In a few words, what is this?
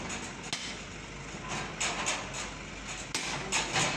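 sawmill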